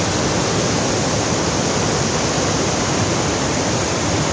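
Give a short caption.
White water rushing steadily over a stepped cascade of rock slabs in a mountain river.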